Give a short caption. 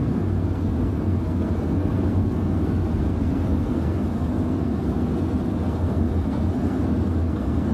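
Let L-410 Turbolet's turboprop engines and propellers heard from inside the cabin, a steady low drone as the plane taxis along the runway after landing.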